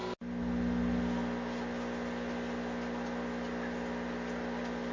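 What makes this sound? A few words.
aquarium pump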